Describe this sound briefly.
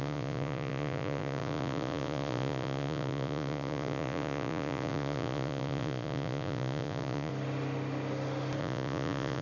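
Tractor engine running steadily under load, driving a 12-foot Woods Turf Batwing three-deck rotary mower through tall, damp grass.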